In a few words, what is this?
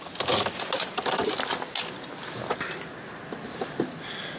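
car keys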